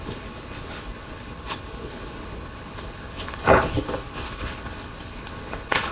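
Tarot cards being handled. There is one sharp tap or snap of the cards about three and a half seconds in, a few soft card ticks after it, and two more quick taps near the end.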